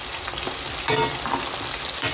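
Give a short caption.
Brinjal (eggplant) strips sizzling and crackling as they fry in hot oil in a wok.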